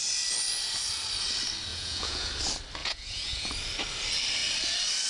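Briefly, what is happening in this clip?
Radio-controlled touring car driven at speed across asphalt: a high motor whine that rises and falls in pitch as it speeds up and slows.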